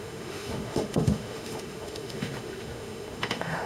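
A few light clicks and taps over quiet room tone: two close together about a second in and a short cluster near the end.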